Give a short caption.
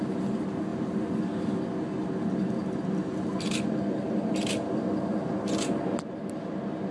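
Steady hum and murmur of an indoor room.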